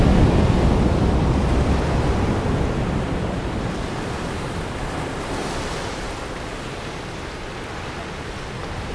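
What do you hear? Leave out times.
Small ocean waves breaking and washing up onto a sandy beach.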